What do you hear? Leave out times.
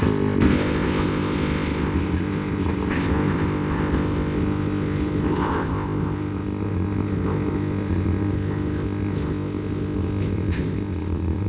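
Heavy diesel engine of a demolition crawler crane running steadily, with now and then a clatter of breaking concrete and debris.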